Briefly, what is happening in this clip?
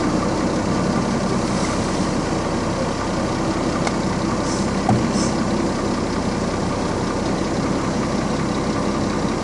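Steady low mechanical hum from a running motor.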